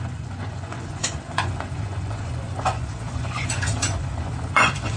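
Scattered light clicks and taps of kitchen utensils over a low steady hum, with one sharper knock near the end.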